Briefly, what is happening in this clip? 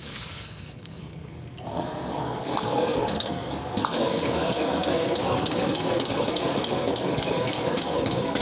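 Metal ladle scraping and knocking against a wok as rice and egg are stir-fried and tossed.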